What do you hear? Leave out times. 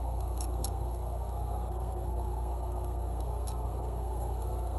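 Steady low background hum, with a few faint, sharp taps and light scrapes from handling paper and a squeeze bottle of liquid glue while gluing.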